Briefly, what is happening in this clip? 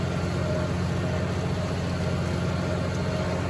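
John Deere 5045E tractor's three-cylinder diesel engine running steadily while driving across a field with a John Deere MX8 rotary cutter, a steady whine riding over the low engine drone.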